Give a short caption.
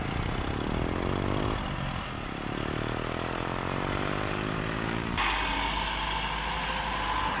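Diesel farm tractor engine running steadily as the tractor drives up and pushes into a pile of dumped soil with its front blade.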